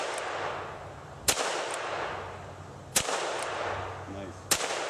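Ruger Single-Six single-action revolver firing .22 Long Rifle rounds: four shots about a second and a half apart, each sharp crack followed by a long echoing tail.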